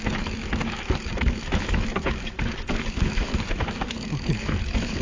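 Giant XTC hardtail mountain bike clattering down a rough dirt trail, with many irregular knocks and rattles over tyre noise and a low wind rumble on the microphone. The rear hub ticks as the rider coasts without pedalling.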